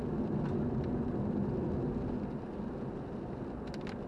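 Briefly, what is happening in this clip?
A car driving, with steady engine and road rumble.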